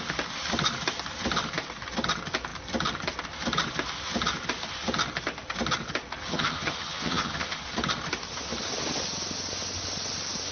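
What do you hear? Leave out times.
Camdex automatic ammunition loading machines running, cycling with regular mechanical clicks and clacks as loaded brass cartridges clink into a collecting tray.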